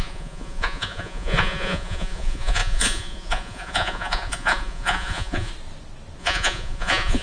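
Hex key turning the mounting bolts of a scooter's mechanical disc brake caliper, a run of irregular light metal clicks as the key is reseated and turned in the bolt heads.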